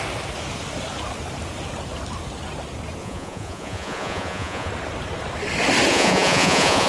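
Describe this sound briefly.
Small waves lapping on a sandy beach of a calm bay.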